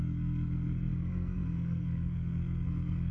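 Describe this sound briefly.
Motorcycle engine running at a steady cruise, heard from the bike with a constant rush of wind and road noise.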